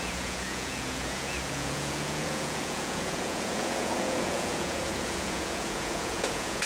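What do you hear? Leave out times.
Honeybees buzzing around an open hive over a steady hiss.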